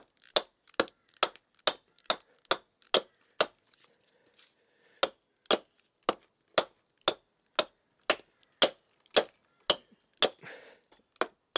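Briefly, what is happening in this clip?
Hand axe, gripped up near its head, chipping at a sycamore blank in short strokes.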